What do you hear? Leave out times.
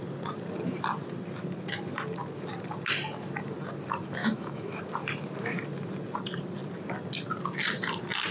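A person chewing crunchy food from a plate of beef tripe salad with fresh vegetables.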